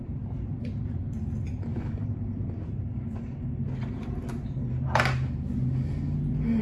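A person eating hard-shell tacos: small clicks and mouth noises over a steady low hum, with one sharp, loud crack about five seconds in.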